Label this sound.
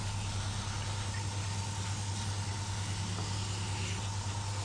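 traffic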